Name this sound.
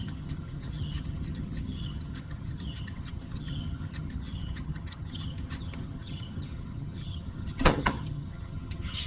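ignition coil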